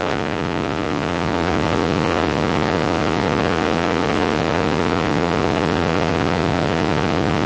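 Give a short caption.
Engine and road noise of a Jeep cruising on a paved highway, heard from inside the cab: a loud, steady drone with an engine tone that drifts slowly up and down in pitch.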